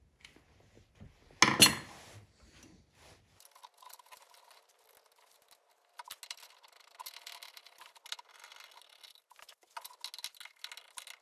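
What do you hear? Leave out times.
Small clicks, rubs and knocks of hand work on electrical wiring: terminals being crimped onto wire ends, grounds fastened and a wall switch fitted into its box.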